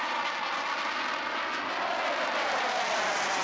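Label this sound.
jet aircraft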